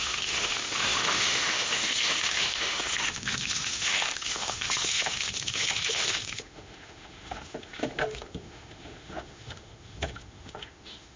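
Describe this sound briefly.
Water pouring and splashing over raw chicken drumsticks as they are rinsed.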